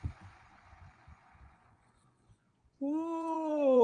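A faint hiss for the first two seconds, then about three seconds in a single long drawn-out voice sound, a human or animal call that rises slightly and then slides down in pitch before stopping abruptly.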